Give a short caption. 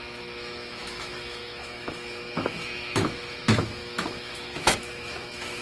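A steady electrical buzz throughout, with irregular thumps and knocks of movement on wooden stairs.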